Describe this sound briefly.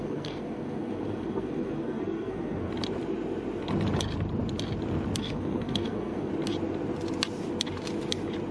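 Car's road and engine noise heard inside the cabin while driving, with many light clicks and taps from the camera's hanging strap knocking as the car moves.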